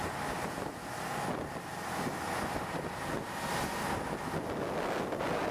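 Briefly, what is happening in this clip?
Wind buffeting the microphone aboard a motorboat running at speed, over the steady drone of its engine and the rush of water from its wake.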